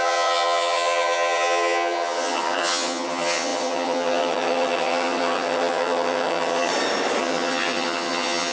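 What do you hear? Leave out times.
GE Dash 9-44CW freight locomotive sounding its multi-chime horn in four blasts.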